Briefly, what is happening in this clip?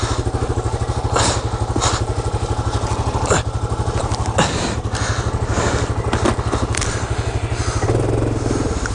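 Yamaha Grizzly 700 ATV's single-cylinder engine pulling hard as the quad works its way up a snowy slope after getting stuck, with knocks and scrapes of snow and branches against the machine.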